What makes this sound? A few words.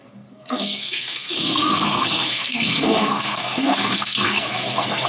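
water tap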